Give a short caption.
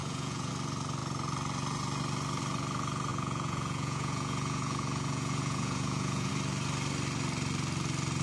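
Turtle-type tiller's Yamma 12 hp single-cylinder diesel engine running steadily under load as it churns through deep paddy mud.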